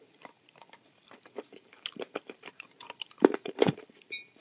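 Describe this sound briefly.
Chewing and crunching mouthfuls of edible chalk and grey clay: many sharp, irregular crunches as the hard pieces break between the teeth, with wetter chewing in between.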